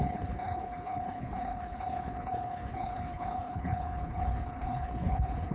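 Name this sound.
crossing bell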